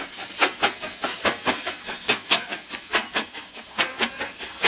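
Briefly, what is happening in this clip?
Steam locomotive pulling passenger coaches.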